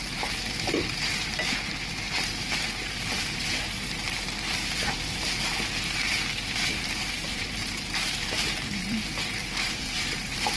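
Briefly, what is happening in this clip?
Rice and vegetables sizzling as they fry in a non-stick pan, with the steady hiss broken by short scrapes and taps of a wooden spatula stirring and turning the rice.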